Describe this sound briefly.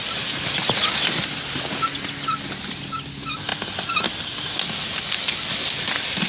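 Outdoor ambience with a bird calling in short, repeated high notes, over a low steady hum and scattered light clicks.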